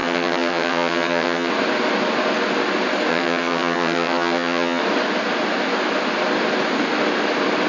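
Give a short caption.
Steady background hiss of room tone with a faint steady hum, and a few faint ticks.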